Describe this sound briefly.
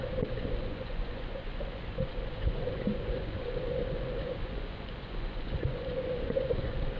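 Muffled underwater sound picked up by a camera submerged in the sea.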